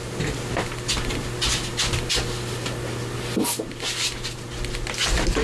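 Scattered light knocks and rustles of someone fetching sheets of paper, over a steady low hum.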